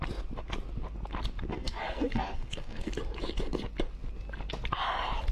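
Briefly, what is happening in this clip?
Close-miked eating: biting and chewing braised, sauce-soaked offal.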